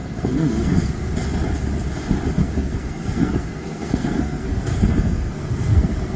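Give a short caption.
Wind buffeting the microphone: a gusty low rumble that swells and fades.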